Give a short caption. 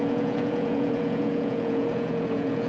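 Case 115 C tractor's engine running steadily under load while driving the PTO of a manure spreader, heard from inside the cab, with a constant whine over the engine note.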